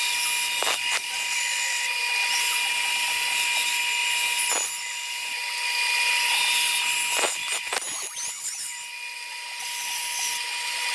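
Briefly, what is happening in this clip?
Bandsaw running with a steady whine while a small wooden block is fed through the blade to cut out a fish-shaped lure blank. The cutting noise swells and eases as each cut is made.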